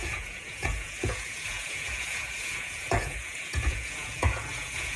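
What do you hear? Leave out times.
Pork tenderloin and garlic stir-frying in an electric wok: a steady sizzle with a metal spatula scraping the pan and knocking against it irregularly, a dozen or so sharp clacks.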